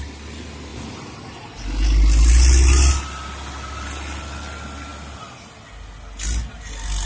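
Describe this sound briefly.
Caterpillar motor grader's engine running.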